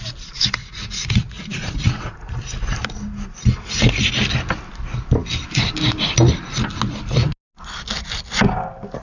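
Irregular scraping and rubbing with scattered knocks and clicks, cutting out briefly near the end.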